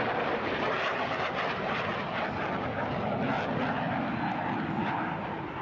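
Loud, steady jet noise of a US Navy F/A-18 Hornet's twin General Electric F404 turbofan engines as the jet flies past.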